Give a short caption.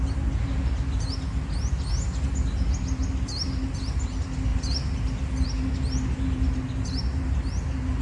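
Sunbirds chirping: rapid, high, thin chirps repeated throughout, over a low outdoor rumble.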